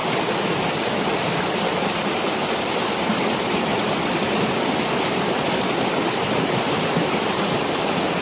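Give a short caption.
Pond water rushing and churning through a breach in a peat beaver dam as the pond drains. A steady, unbroken rush of water.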